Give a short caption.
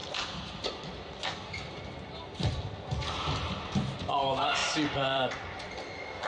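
Badminton rally in a large hall.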